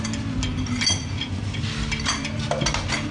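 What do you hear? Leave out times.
Metal lug nuts clinking on the wheel studs as they are spun on by hand, with a few sharp metallic pings, over a steady low hum.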